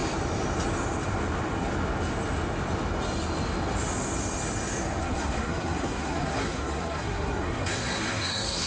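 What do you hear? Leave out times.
Freight train tank cars rolling past close by: a steady rumble and clatter of steel wheels on the rails.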